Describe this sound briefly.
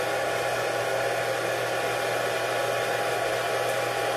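A small electric appliance runs steadily with a hum and a rushing noise.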